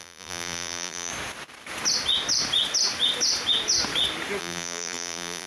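A small songbird singing a quick repeated two-note phrase, a high note followed by a lower one, about twice a second, starting about two seconds in.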